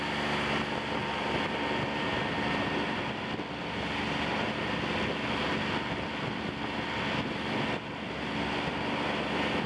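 Small fishing boat's motor running steadily under way, with wind buffeting the microphone.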